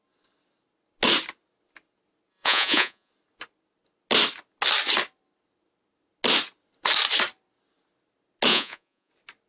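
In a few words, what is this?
dart blaster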